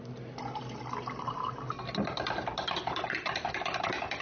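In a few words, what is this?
drink mixing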